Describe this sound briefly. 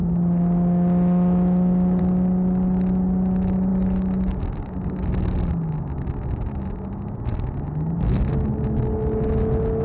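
Infiniti G37S sedan's 3.7 L V6, fitted with a Topspeed exhaust and Berk resonated test pipes, heard from inside the cabin under wide open throttle.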